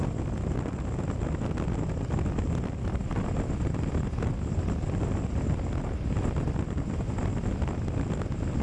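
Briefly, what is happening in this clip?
Steady wind noise rushing over the microphone, with the BMW F 850 GS motorcycle's engine running beneath it at a constant riding speed.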